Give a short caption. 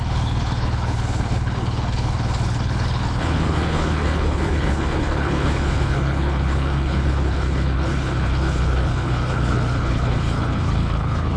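Motorcycle engine running under load while climbing a steep forest road with two riders aboard.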